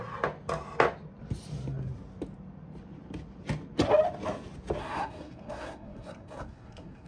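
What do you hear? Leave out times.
Cardboard shipping box being cut open with a steak knife and unpacked: irregular scraping, rubbing and rustling of cardboard and packing, with scattered knocks.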